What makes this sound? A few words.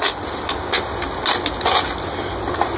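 generator cover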